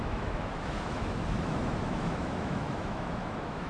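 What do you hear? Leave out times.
Steady wash of sea surf on a beach, with wind rumbling on the microphone.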